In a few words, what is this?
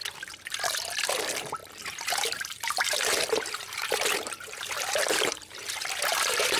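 water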